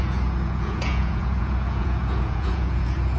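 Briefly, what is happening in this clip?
An engine or motor running steadily with a low hum.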